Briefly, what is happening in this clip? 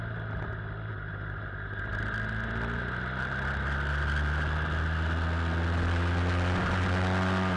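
BMW F800R's parallel-twin engine running under way, its pitch rising and falling as the rider accelerates and eases off through the bends.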